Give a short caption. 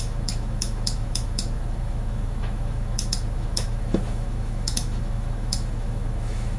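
Computer mouse button clicking in quick, irregular runs, faint and sharp, over a steady low hum.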